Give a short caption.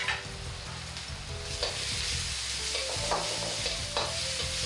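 Julienned vegetables sizzling as they are stir-fried in a hot wok.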